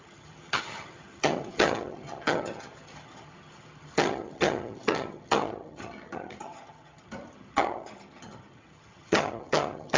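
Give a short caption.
Hammer pounding on the new one-piece steel floor pan of a 1967 Ford Mustang convertible to seat it into place: irregular single blows, some ringing briefly.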